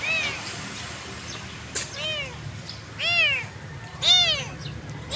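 Kitten meows: five short, high cries, each rising and falling in pitch, the first faint and then about one a second from one and a half seconds in. They are the hungry cries of abandoned kittens calling for food.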